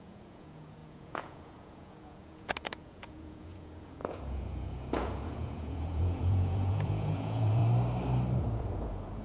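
Several sharp pops in the first half, then a vehicle passing: its engine rumble swells, is loudest about seven and a half seconds in, and fades away.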